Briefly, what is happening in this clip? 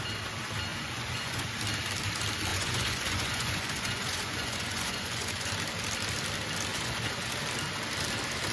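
Model trains running on layout track.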